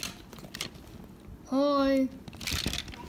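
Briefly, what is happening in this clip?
A child's voice talking and vocalizing indistinctly, with pitch gliding up and down at times, and a few sharp clicks or knocks scattered between.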